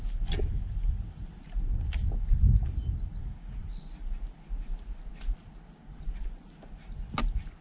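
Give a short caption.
A plastic sit-on-top kayak being paddled: the paddle blade dipping and pulling through the water.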